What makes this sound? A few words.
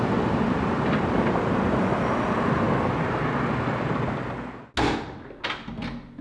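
traffic, door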